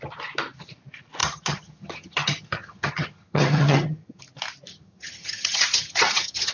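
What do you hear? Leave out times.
Sealed hockey card packs and a cardboard hobby box being handled: irregular rustling and crinkling of pack wrappers as packs are pulled from the box and set down on a counter.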